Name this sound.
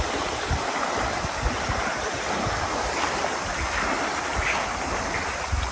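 waves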